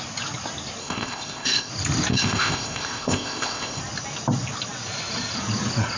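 Plates and bowls clinking and knocking a few times as people eat by hand at a table, with crickets chirping steadily in the background.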